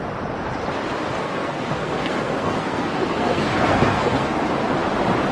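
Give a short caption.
Rushing whitewater of a river rapid, heard from a canoe running through it, with a few short sharp hits scattered through the rush.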